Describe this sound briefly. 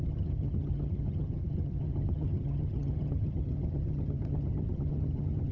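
North American AT-6D's Pratt & Whitney R-1340 Wasp radial engine running steadily at low taxiing power, a deep even drone heard from the cockpit.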